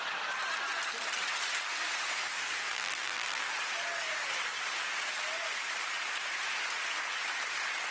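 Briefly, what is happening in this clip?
A large theatre audience laughing and applauding.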